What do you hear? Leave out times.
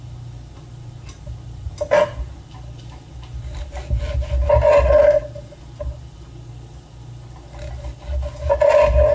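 Food-preparation scraping.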